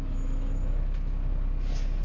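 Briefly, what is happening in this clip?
Volvo B7TL bus heard from inside on the upper deck: the engine runs with a loud, vacuum-cleaner-like 'hoover' whine from its cooling fan.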